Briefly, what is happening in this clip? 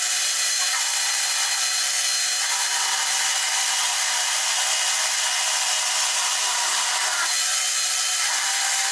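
Metal lathe running, turning a spinning round metal bar with a turning tool, with a steady high whine and hiss from the cut and the machine.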